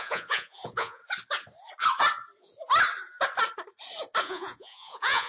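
A young girl laughing hard in a run of loud, high-pitched bursts with short breaks between.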